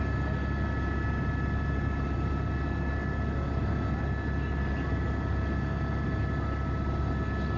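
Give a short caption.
Helicopter in flight, heard from inside the cabin: a loud, steady drone of rotor and engine with a steady high whine on top.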